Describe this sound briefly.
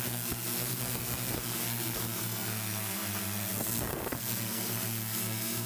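Multirotor drone propellers humming steadily, with wind noise on the microphone.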